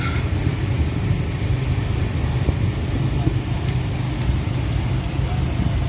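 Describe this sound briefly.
Outdoor street ambience at a busy night market: a steady low rumble of traffic with a faint wash of crowd noise.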